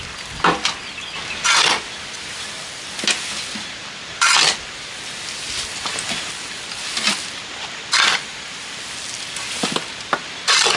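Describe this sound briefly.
Dry weeds and brush rustling and crunching as a wheelbarrow load is tipped out.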